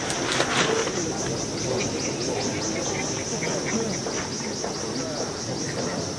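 Insects chirring steadily, a high-pitched trill pulsing quickly, faint under low background noise.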